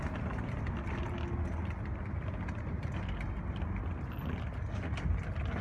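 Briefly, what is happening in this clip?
Small plastic wheels of a three-wheeled kids' kick scooter rolling over rough asphalt: a steady rolling rumble with scattered clicks and knocks.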